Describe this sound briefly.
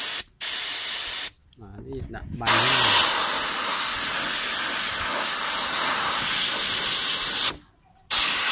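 Compressed air hissing steadily from an air spray gun and hose, spraying water, in four long stretches broken by abrupt short gaps.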